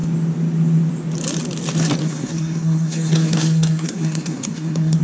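Radio-controlled scale rock crawler climbing a dirt pile: a steady electric motor hum with a faint high whine, and its tyres crunching and crackling over dry dirt clods and leaves, in clusters from about one and a half seconds in.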